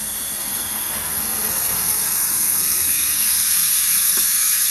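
Compressed air hissing steadily through the valve into a pneumatic triple-bellows air jack as it inflates to lift the car, growing slowly louder.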